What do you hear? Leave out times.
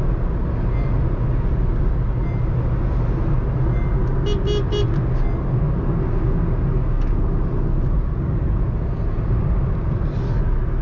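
Steady low cabin rumble of a Honda City's 1.5-litre i-VTEC petrol engine and tyres cruising at highway speed.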